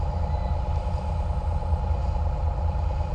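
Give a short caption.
Catamaran cruiser's engine running steadily under way: a constant low drone with a steady hum above it, unchanging in pitch and level, heard from on board.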